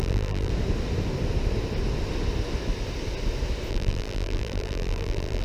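Wind buffeting the microphone of a motorcycle-mounted camera over the steady low rumble of a Suzuki Boulevard motorcycle riding along.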